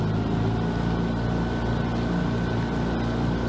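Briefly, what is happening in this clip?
A boat's outboard motor running steadily.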